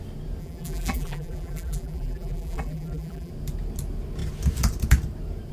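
Computer keyboard typing: scattered key clicks, with a quick run of keystrokes about four and a half seconds in, over a low steady hum.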